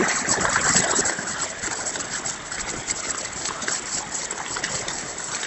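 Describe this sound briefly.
Muddy floodwater running over stones and gravel.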